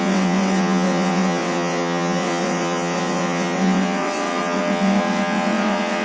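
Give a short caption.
Small electric blender with a dry-grinding jar running steadily, grinding dry instant noodles into a flour-like powder.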